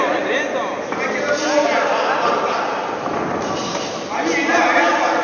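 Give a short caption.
Spectators shouting and calling out in a large indoor hall, several voices overlapping.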